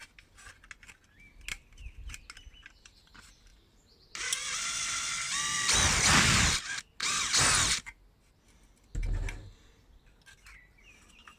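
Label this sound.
power tool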